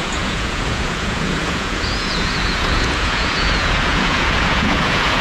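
Steady outdoor ambience of hiss and low rumble. A faint, high, warbling bird call runs for about a second and a half, starting around one and a half seconds in.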